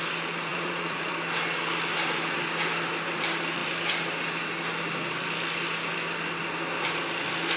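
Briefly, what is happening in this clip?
Construction-site din: a steady low machine drone under broad noise.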